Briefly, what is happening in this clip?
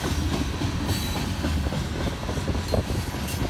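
Freight train's covered hopper cars rolling past close by: a steady low rumble with sharp wheel clicks over the rail joints.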